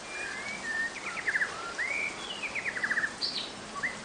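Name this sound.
birds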